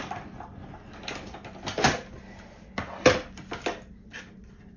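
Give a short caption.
Cutting plates and a metal die being handled and run through a hand-cranked die-cutting machine: a series of sharp clacks and knocks.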